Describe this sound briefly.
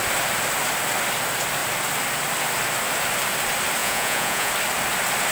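Heavy tropical downpour.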